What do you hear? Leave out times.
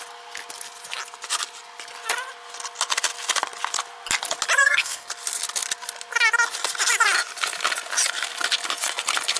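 Cardboard box and packing paper being handled: irregular rustling and crinkling with sharp clicks and taps as the flaps are opened and the lens box is lifted out, plus a few short wavering squeaks.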